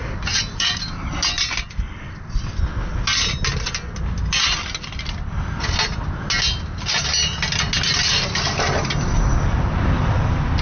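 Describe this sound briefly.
Thin metal hurricane straps clinking and clattering against each other as the scrap pile is handled, in an irregular string of sharp clinks.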